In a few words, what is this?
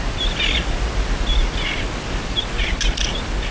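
bird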